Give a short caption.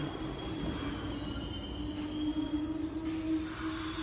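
New York City subway train braking into a station.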